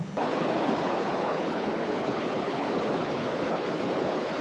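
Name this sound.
stream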